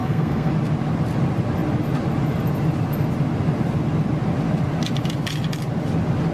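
Steady cabin drone of a Boeing 777-300ER in flight, the noise of its GE90-115B engines and the airflow. A few light clicks come about five seconds in and again near seven seconds: fingertips tapping the seat-back touchscreen.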